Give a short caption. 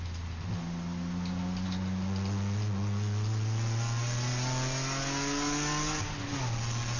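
BMW M3 race car's engine heard loudly from inside the cockpit at racing speed, its pitch climbing through the gears and dropping at each shift.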